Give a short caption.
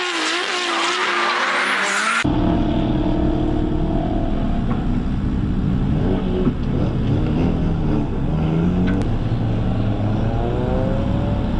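Drift cars at high revs with tires squealing, the engine note wavering as the throttle is worked.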